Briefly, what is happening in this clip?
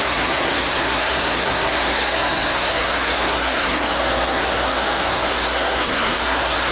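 O gauge model trains running on three-rail metal track: a steady whir of wheels and motors.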